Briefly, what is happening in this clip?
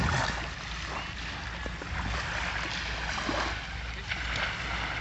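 Wind buffeting the microphone over the soft wash of small waves lapping at a sandy shoreline.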